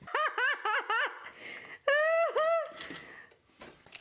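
A person laughing: a quick run of about five short, high-pitched ha's, then two longer drawn-out ones about two seconds in.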